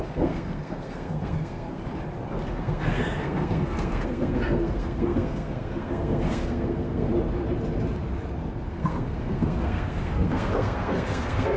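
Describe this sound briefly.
Russian long-distance passenger carriage running at speed, heard from inside: a loud, steady rumble of wheels on rails, with a few sharp knocks and clatter.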